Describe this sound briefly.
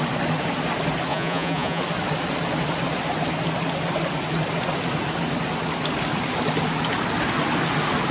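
Water of a small, shallow rocky stream running steadily over stones.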